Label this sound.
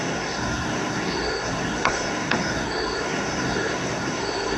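insects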